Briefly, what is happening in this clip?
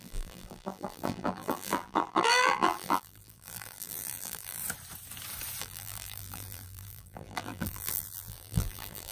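Hen clucking.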